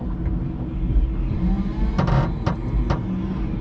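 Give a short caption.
5-ton electric forklift at work: its electric motor whines, rising and falling in pitch, over a steady hum and low rumble. A few sharp clanks cut through it.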